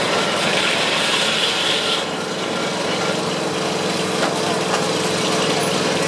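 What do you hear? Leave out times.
Steam-powered circular sawmill running: the large circular headsaw spins and cuts through a log on the carriage, over a steady din of belts and machinery.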